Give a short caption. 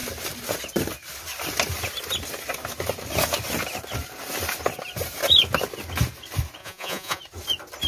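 Two-day-old broiler chicks peeping in short, high chirps over light clicking and rustling.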